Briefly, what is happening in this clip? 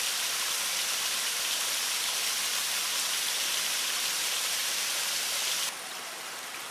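Shallow mountain stream flowing over rocks and sand.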